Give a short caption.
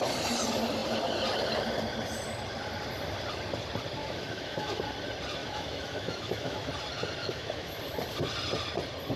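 Passenger train carriage running along the track, its wheels clacking irregularly over rail joints above a steady rolling rumble.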